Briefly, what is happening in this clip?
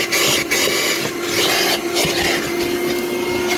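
Handheld vacuum cleaner running, its nozzle scraping over car carpet and cloth seat upholstery to pick up dog hair.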